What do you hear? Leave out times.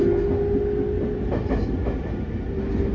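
Cabin running sound of a JR East E231-3000 series electric train: a steady rumble of wheels on rail with occasional clacks.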